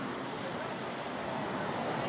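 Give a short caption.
Crane engine running steadily under load while hoisting a framed wall section.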